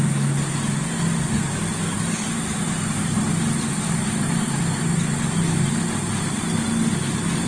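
A motor running steadily: a low hum with a constant hiss.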